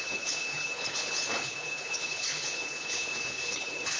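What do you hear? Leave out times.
Automatic egg-tray case packer running: a steady clatter of conveyor and machinery with repeated clicks and knocks as the gripper head moves trays of eggs into a box, over a steady high-pitched whine.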